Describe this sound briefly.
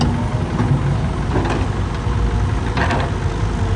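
Caterpillar 312 hydraulic excavator's diesel engine running steadily as it digs and swings.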